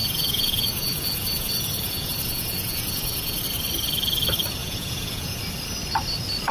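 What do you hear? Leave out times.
Crickets chirping at night.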